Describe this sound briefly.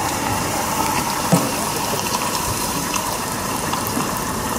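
Hot water pouring from a stainless stovetop kettle into a paper cup-noodle cup: a faint steady trickle.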